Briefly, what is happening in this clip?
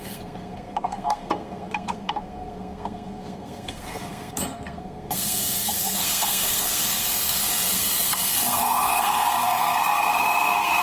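G0704 CNC milling machine running a chamfer-mill pass on an aluminium bracket.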